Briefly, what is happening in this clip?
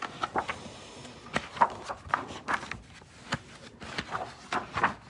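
Pages of a picture book being flipped and turned: a string of short papery rustles and flaps.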